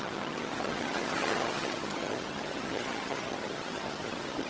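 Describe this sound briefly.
Fast, turbulent canal current and boat wakes rushing and churning, with wind buffeting the microphone. A few brief, louder splashes break the steady rush.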